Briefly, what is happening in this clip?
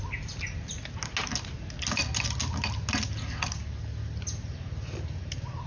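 Scattered light clinks and clicks of a spoon and sea shells against a glass bowl and tabletop as the shellfish are eaten.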